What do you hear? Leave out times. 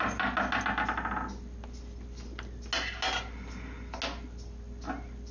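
Small steel parts clinking on a sheet-steel machine table.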